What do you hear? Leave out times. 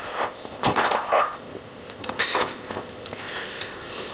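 Plastic serving spoon and plastic and glass bowls knocking and scraping as fufu is dished out.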